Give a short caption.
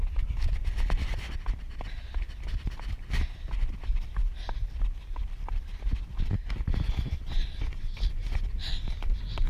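Running footsteps on pavement picked up by a camera carried by the runner, with irregular knocks from each stride jolting it over a low rumble.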